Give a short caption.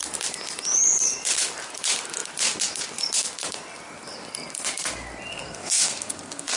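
Wood fire in a metal fire bowl crackling, with irregular sharp pops and snaps.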